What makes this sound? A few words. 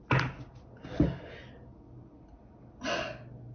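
knock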